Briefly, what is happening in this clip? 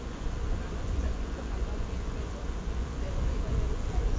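Ride noise inside an R179 subway car in motion.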